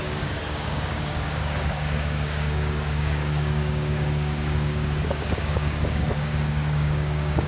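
Sugar mill cane-handling machinery running with a steady low drone. A clatter comes about four and a half seconds in, and a sharp knock near the end.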